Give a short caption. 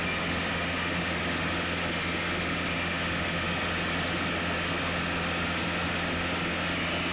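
John Deere 4500 compact tractor's diesel engine running steadily while mowing grass, heard from the operator's seat, with a steady low drone and hiss.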